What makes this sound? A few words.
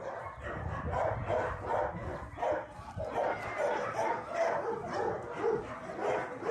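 dog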